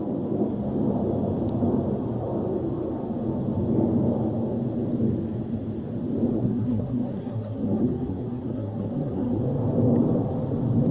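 Low, uneven rumbling noise that swells and fades, with a few faint ticks.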